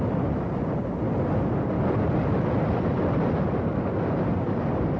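Qiantang River tidal bore: a wall of breaking water advancing up the estuary, heard as a loud, steady rush of water with a deep rumble beneath.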